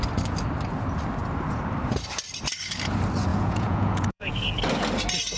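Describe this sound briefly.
Forcible-entry irons prying and striking a steel slide bolt on a metal door: repeated metallic clinks, scrapes and knocks over a steady low hum.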